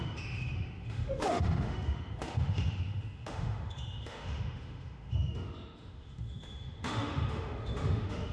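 Badminton rally on a wooden court: sharp racket hits on the shuttlecock, roughly one a second, with short squeaks of court shoes on the floor.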